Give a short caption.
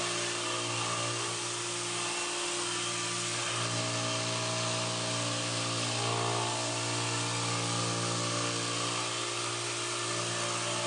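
Clarke American Sanders OBS-18 orbital floor sander running steadily as it is worked across a hardwood floor, abrading the old finish: a loud, even motor hum over a constant hiss of sanding.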